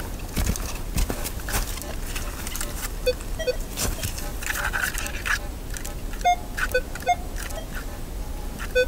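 Metal detector, most likely the Minelab Equinox 800, answering as its coil is swept over a Roman coin buried about 25 cm deep: short, faint target beeps that alternate between a lower and a higher tone, from about three seconds in. There are a few crunching steps on snowy ground at first.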